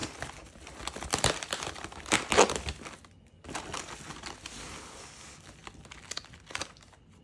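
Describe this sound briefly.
Crinkling and tearing of packaging as it is handled.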